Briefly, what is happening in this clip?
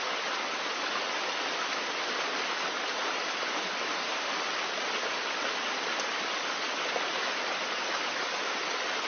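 Steady, unbroken rush of flowing water, like a stream, from a nature-sounds recording.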